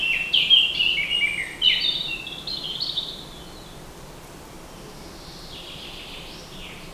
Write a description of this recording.
Birds in forest. lom Uši Pro, MixPreII